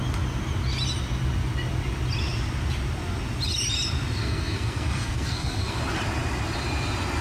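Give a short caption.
A V set double-deck electric train approaching the platform: a steady low rumble.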